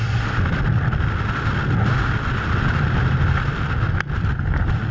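Freefall wind rushing over a skydiver's camera microphone, a loud, steady buffeting noise. Two sharp snaps about four and five seconds in.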